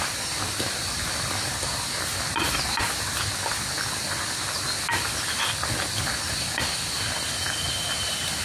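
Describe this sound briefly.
Scattered sharp clicks and knocks as cooking utensils and ingredients are handled.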